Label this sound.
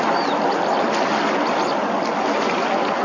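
ship wake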